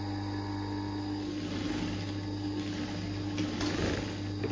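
Industrial sewing machine stitching a seam through layered fabric, its motor humming steadily underneath.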